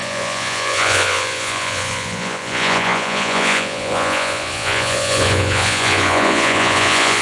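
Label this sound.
RC helicopter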